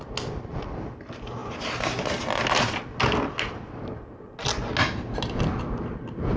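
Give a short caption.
Plastic LEGO pieces being handled and pressed together: irregular small clicks and snaps as tiles are pushed onto a plate, with light rustling of the pieces in the hands.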